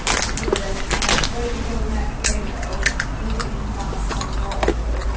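Party Ring biscuits being bitten and chewed, heard as a handful of sharp, separate crunches.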